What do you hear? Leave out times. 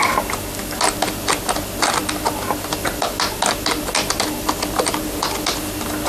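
Computer keyboard keys clicking irregularly as they are typed on, close to the microphone.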